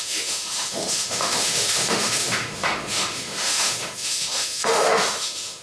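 Stiff paper rustling and scraping against a tabletop as a sheet is folded and creased by hand, in short uneven bursts, with a louder rustle about four and a half seconds in.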